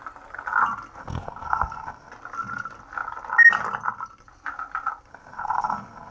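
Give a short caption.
Green peas poured in bursts from a plastic container into an aluminium pressure cooker, pattering against the pot.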